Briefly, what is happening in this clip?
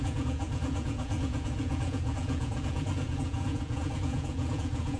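6.0-litre LS V8 engine idling steadily, firing on all eight cylinders with its dead miss cured: three injectors that weren't injecting have been replaced.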